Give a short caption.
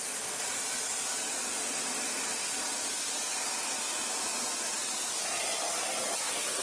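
Torchmate CNC plasma torch cutting quarter-inch steel plate at 45 amps: a loud, steady hiss.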